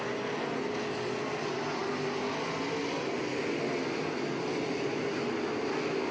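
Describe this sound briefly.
A pack of dirt-track race cars running together around the oval under caution. Their engines make a loud, steady mix of overlapping pitches with no hard revving.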